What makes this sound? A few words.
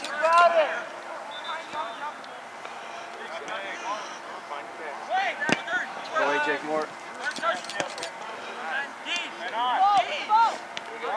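crowd voices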